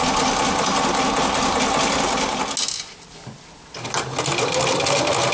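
Bernina activa electric sewing machine stitching fast with a dense, even ticking of the needle. It stops about two and a half seconds in, then starts again about a second later, its motor rising in pitch as it speeds up.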